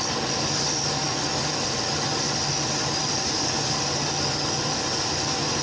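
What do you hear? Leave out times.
Hardinge toolroom lathe running at high spindle speed while the turning tool takes a roughing pass along the outer diameter of the part.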